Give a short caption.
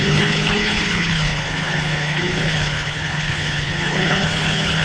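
Arctic Cat snowmobile engine running under way, its pitch rising and falling as the throttle is opened and eased.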